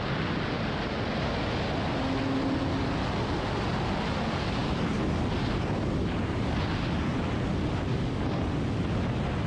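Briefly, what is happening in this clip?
Snowmobile riding along a trail, heard from the rider's seat: a steady, dense rush of engine, track and air.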